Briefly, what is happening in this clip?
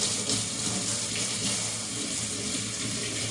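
Kitchen faucet running steadily into a stainless steel sink, the stream splashing over small die-cast parts being rinsed by hand.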